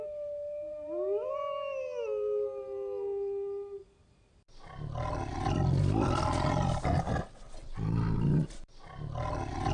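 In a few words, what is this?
wolf, tiger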